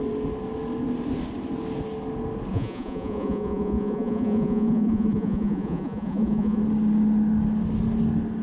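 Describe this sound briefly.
A 200 HP Mercury Saltwater Series outboard running steadily at trolling speed with a low, even hum.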